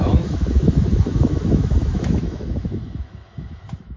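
Desk fans running, their airflow buffeting the microphone in a low, gusty rumble. The noise dies away over the last second and a half, with a sharp click just before the end.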